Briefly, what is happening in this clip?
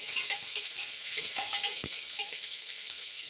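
Sliced onions sizzling in hot oil in an aluminium pressure cooker, with a spoon clicking and scraping against the pot as they are stirred.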